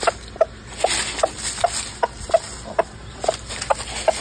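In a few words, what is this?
rooster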